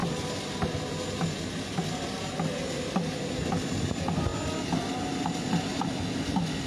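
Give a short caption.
Steady mechanical drone of a parked Indonesian Air Force jet airliner on the apron, with short scattered voice-like sounds over it.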